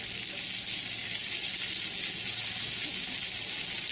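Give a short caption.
Ground-level water jets of a splash-pad fountain spraying up and pattering onto wet paving, a steady hiss, with a low steady hum underneath.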